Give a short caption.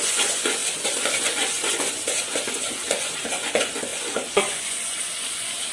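Cabbage and sauces sizzling in a metal wok while a spatula stirs and scrapes against the pan, with one sharp knock.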